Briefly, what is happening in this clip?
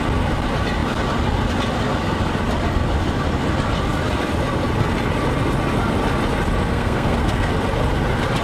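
Motor draisine (small rail trolley) travelling along narrow-gauge track: its engine runs steadily while the wheels roll over the rails.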